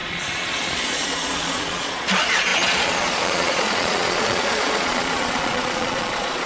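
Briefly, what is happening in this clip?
Four-cylinder petrol car engine started after a throttle body cleaning.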